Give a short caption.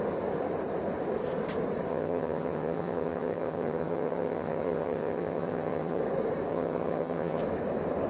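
Two-torch propane melting furnace burning steadily with a continuous rushing burner noise, its torches throttled back.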